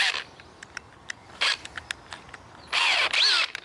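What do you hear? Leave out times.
Cordless drill's keyless chuck being worked to fit a small pilot bit: scattered ratcheting clicks and a few short mechanical bursts.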